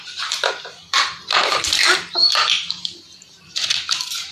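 Plastic toys knocking and clattering on a tiled floor, in a series of short irregular clicks and knocks, with a few brief vocal sounds from the children.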